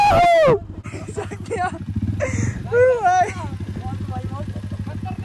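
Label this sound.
motorcycle engine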